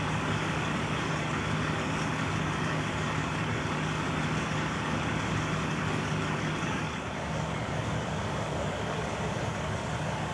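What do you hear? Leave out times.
Fire department emergency vehicles idling, a loud steady engine rumble with a constant low hum.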